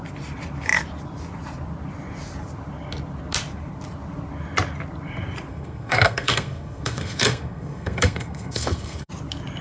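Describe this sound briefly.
Light clicks and taps of cutting plates, metal dies and die-cut cardstock being taken apart and handled after a die-cutting pass: scattered single clicks.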